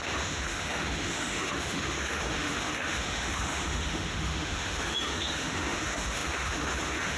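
Footsteps on a gravel path strewn with fallen leaves, at a walking pace, over a low steady rumble.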